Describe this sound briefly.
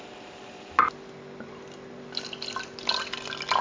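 Juice poured in a stream into a clear plastic bottle, a splashing pour whose pitch rises steadily as the bottle fills. Later come two shorter bursts of clinking and handling noise from the bottles.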